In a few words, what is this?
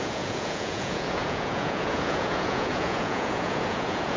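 ocean surf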